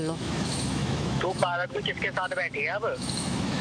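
Road traffic noise, a motor vehicle passing, with a voice heard over it for a moment in the middle.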